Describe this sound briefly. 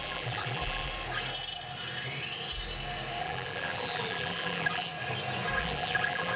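CNC router spindle running with a small bit carving a wooden bowl: a steady high whine.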